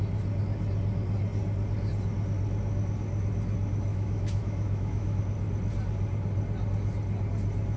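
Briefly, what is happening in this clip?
River cruise ship's engines running with a steady, loud low drone heard from the deck while the ship is under way.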